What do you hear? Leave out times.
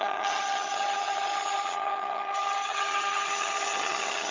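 JNEM-800 CNC stone engraver's spindle and cutter grinding into a stone block: a steady, loud machine whine over a gritty cutting noise.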